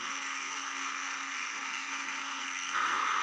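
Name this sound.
toy motor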